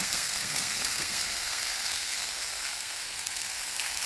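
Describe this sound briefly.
A steady hiss of noise, strongest in the upper range, with faint voices in the distance.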